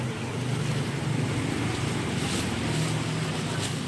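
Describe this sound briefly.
Electric countertop blender running steadily as it blends a drink.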